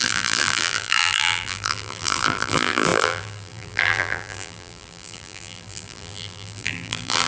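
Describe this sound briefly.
Hollow yellow plastic duck-shaped containers being handled and pulled open over a glass baking dish: irregular plastic clicks, knocks and rustles.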